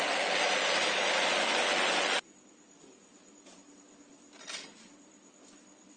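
Concrete cube vibrating table, its motor and belt drive running with a loud, steady machine noise that compacts the concrete in the steel cube moulds. The noise cuts off suddenly about two and a half seconds in, leaving a quiet background with a couple of faint taps.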